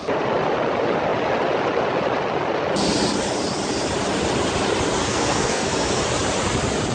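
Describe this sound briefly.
Wind buffeting the microphone and water rushing past a motor boat running at speed, a steady roar of noise.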